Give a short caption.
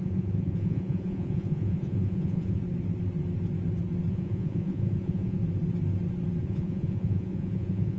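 Combine harvester running steadily while harvesting corn, heard from inside the cab: a constant engine and machine hum with a low drone.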